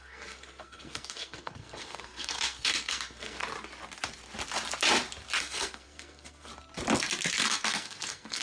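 Cardboard box and brown kraft packing paper crinkling and tearing as they are ripped open by hand, in irregular bursts. The loudest are about five seconds in and again near the end.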